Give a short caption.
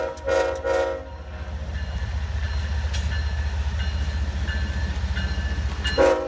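A CSX diesel freight locomotive gives a horn salute.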